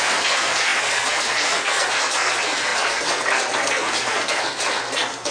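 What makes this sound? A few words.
applause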